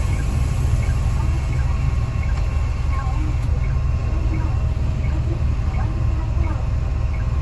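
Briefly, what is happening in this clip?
Highway coach running along the road, heard from inside the passenger cabin: a steady low engine and road rumble.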